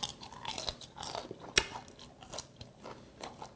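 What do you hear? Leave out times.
A shot of soju drunk in one go.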